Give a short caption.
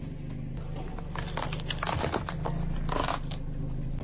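A car engine idling while its tyre rolls over and crushes wafer ice cream cones and other objects.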